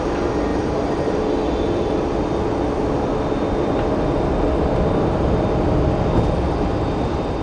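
Jet engines of a twin-engine widebody airliner at takeoff thrust as it climbs out: a steady rushing noise with a low rumble, fading away near the end.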